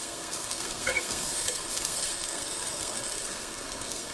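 Crayfish tails sizzling in a frying pan, a steady hiss, with a light tap about a second in.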